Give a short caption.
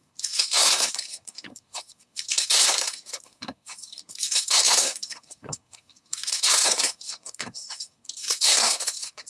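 Foil wrappers of Panini Contenders football card packs rustling, crinkling and tearing as packs are ripped open by hand.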